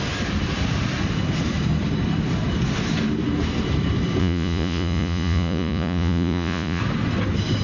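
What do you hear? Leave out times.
Freight cars rolling past on jointed track.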